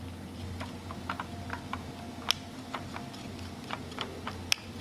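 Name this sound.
soldering iron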